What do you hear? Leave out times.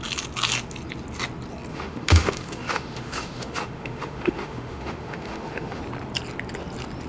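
A person chewing and crunching food close to the microphone, with many short, sharp mouth clicks and crunches scattered throughout.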